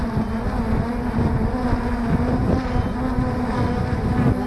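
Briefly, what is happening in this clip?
Multirotor drone's motors and propellers whining, close to the onboard camera's microphone. The pitch shifts and wavers as the drone manoeuvres.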